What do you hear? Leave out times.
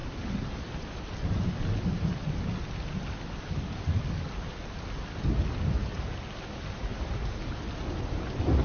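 Heavy rain pouring steadily onto the ground and leaves.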